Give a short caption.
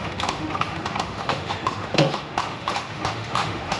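Carriage horses' hooves clip-clopping steadily on the street as the horse-drawn carriage rolls along, a quick, continuous run of hoofbeats.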